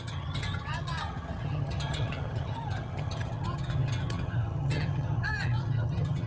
Santo Ildefonso, Portugal - Texturas Sonoras, Avenida dos Aliados
Sounds of the installation "Texturas Sonoras" by Isabel Barbas in Avenida dos Aliados, Porto.
Zoom H4n
Carlo Patrão